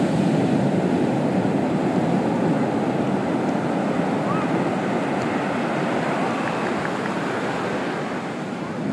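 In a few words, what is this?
ocean waves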